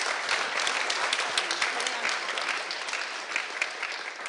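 Audience applauding: a dense patter of many hands clapping, tapering off near the end.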